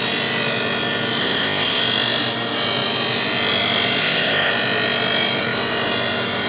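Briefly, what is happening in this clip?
Electric mower-blade sharpener running, its grinding wheel grinding the steel edge of a lawnmower blade to take metal off and bring the blade into balance.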